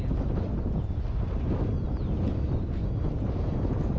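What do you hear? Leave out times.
Steady, loud wind rushing over the microphone of a handheld camera on a tandem paraglider in flight, a continuous low rumble of buffeting air.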